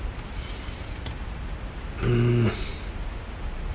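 A short, low, steady hum from a voice, about half a second long, a little over two seconds in, over quiet shop room tone, with a faint click before it.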